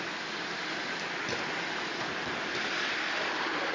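Steady rushing background noise across a futsal pitch, with a few short knocks of a futsal ball being kicked on artificial turf, the clearest about one and a half seconds in.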